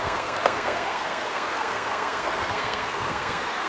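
Shallow creek running steadily, an even rushing of water.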